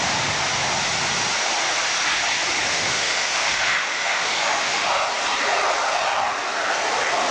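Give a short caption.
EA-6B Prowler's twin turbojet engines at full takeoff power during the takeoff roll: a loud, steady jet rush.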